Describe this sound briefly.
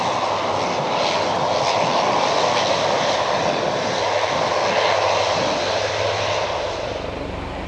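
BAe Jetstream 41's twin Honeywell TPE331 turboprop engines running loud and steady as the aircraft moves along the runway, with a strong hiss over a deeper engine note.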